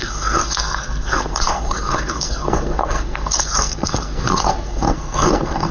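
Close-miked biting and chewing of a crunchy pink corn-cob-shaped treat: a run of sharp crunches and crackles, the loudest bites coming near the end.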